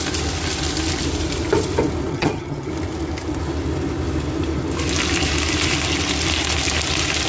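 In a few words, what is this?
frying food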